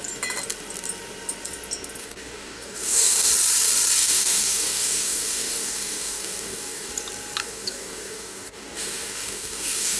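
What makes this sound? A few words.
sizzling food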